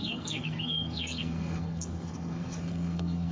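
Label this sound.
house finch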